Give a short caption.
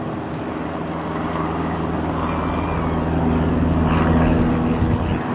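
Single-engine Cessna F172N Skyhawk's four-cylinder piston engine and propeller droning steadily overhead.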